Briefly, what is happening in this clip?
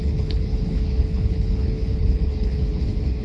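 Airbus A320 cabin noise on the ground: a steady low rumble from the engines and airframe with one steady droning hum that wavers only slightly in pitch.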